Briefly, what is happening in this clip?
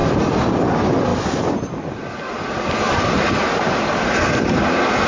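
Steam locomotive running along the line with its train, a steady rumble of engine and wheels.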